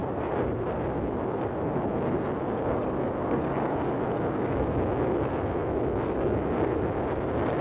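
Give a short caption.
Steady wind rush over the microphone of a vehicle moving along a road, with the vehicle's running noise underneath.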